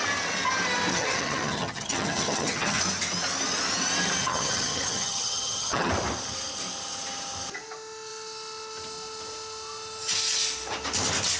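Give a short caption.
Electric Heil side-loader refuse truck at work.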